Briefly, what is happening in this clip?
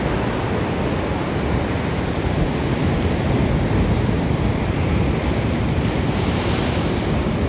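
Wind buffeting the microphone, a steady rushing rumble that is heaviest in the low end.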